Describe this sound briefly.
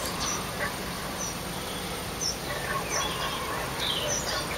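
Great spotted woodpecker nestlings calling from the nest hole.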